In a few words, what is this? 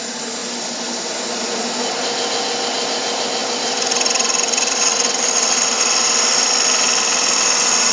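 wood lathe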